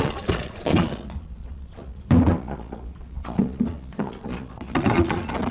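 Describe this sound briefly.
Objects being knocked and shifted about in a small room: a series of irregular thuds and clunks with stretches of clatter between them.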